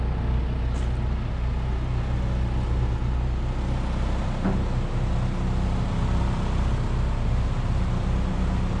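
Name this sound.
truck engine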